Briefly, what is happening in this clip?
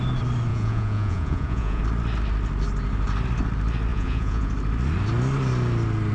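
BMW S1000RR's inline-four engine under way, its pitch rising under acceleration.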